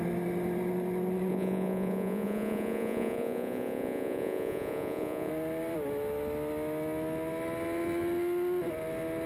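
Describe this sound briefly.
Suzuki GSX-R600 inline-four engine, heard onboard under hard acceleration: it revs up through the gears.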